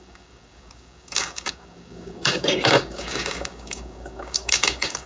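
A hard plastic case handled on a wooden desk: a series of sharp plastic clicks and taps, starting about a second in, loudest about two and a half seconds in, with a quick cluster near the end.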